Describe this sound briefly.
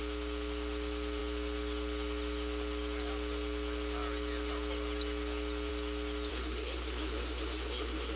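A steady electrical hum with several constant tones throughout. Faint, short high chirps from caged towa towa finches sound a few times on top of it.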